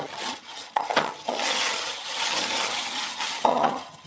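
Packaging being unpacked from an air fryer drawer: a small cardboard box knocking and tapping, then about two seconds of rustling plastic wrap, with another knock near the end.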